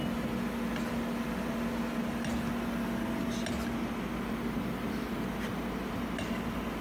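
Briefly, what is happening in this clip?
CNC lathe standing idle with its spindle stopped, giving a steady low hum. About half a dozen short, sharp metallic clicks are scattered through it.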